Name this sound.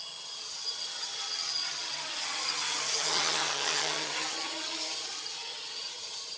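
drone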